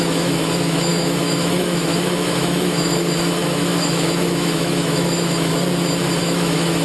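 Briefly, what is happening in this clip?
Quadcopter drone's electric motors and propellers whirring steadily, heard from the camera mounted on the drone itself.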